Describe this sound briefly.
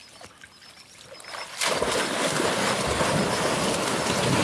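Dogs splashing through shallow lake water.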